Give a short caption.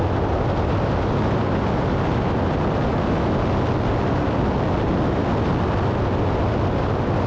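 Small aircraft's engine running steadily in flight: a constant low drone with a dense rush of air noise over it.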